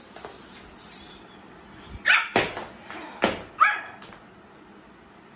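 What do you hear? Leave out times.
Pomeranian puppy giving little high barks, its first barks.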